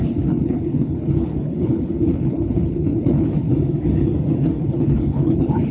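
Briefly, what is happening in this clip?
Airliner cabin noise heard from a window seat during the descent: a steady low rumble of the jet engines and airflow, unchanging throughout.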